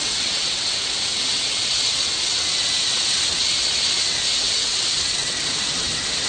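High-speed dental handpiece spinning a diamond bur against a plastic typodont molar to reduce a cusp: a steady hiss with a thin, very high whine that dips briefly in pitch now and then.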